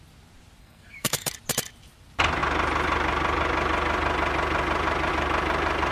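Tractor engine idling steadily with an even low hum. It comes in abruptly about two seconds in, after a quick run of sharp clicks.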